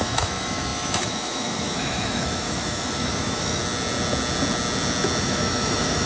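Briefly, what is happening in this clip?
Energized contactor for the electric heat strips in a Goodman air handler buzzing with a steady mains hum, over a steady rushing noise. The loud buzz comes from the top contactor, which is to be replaced.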